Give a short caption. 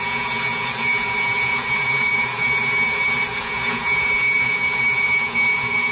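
Automatic horizontal bandsaw running, a steady machine noise with a thin high whine.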